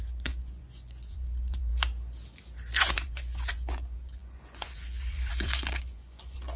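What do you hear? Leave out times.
Protective plastic film on a GoPro Hero 11 Black's screens being handled and peeled, with crackly tearing noises and scattered sharp plastic clicks and taps over low handling rumble.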